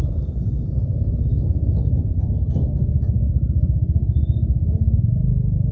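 Hero XPulse 200's single-cylinder engine running at low road speed, a steady low engine note that evens out near the end.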